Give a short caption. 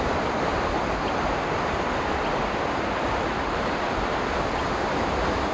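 Low surf breaking and washing up a flat sandy beach.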